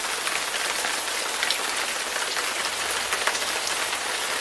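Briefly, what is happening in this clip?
Steady rain falling on a surface, with scattered sharper drop ticks. It is a short recording looped.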